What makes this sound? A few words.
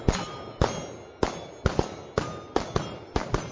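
pistol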